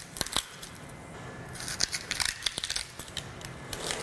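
Chef's knife cutting through a raw fennel bulb on a wooden cutting board, coring out its heart: crisp crunching and snapping of the bulb with clicks of the blade on the board. There are a few crunches at the start and a denser run of them about two seconds in.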